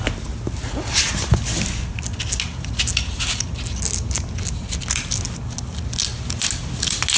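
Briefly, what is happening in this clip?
A metal key and an Abloy DiskLock padlock clinking and clicking as they are handled.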